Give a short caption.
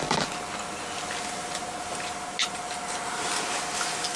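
Kitchen scissors and utensils handled at a table.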